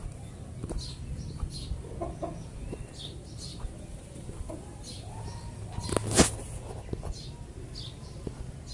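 Pet green parakeet making a string of short, high chirps about twice a second, with one loud squawk about six seconds in.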